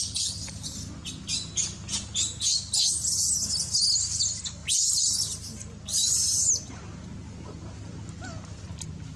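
Baby macaque giving a rapid run of short, shrill squeals and screams for about seven seconds, then falling quiet: infant distress crying, typical of a baby wanting to nurse.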